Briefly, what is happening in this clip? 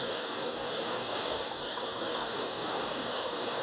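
Aquarium filtration running: a steady rush of moving water with a low pump hum underneath, cut off for an instant a few times.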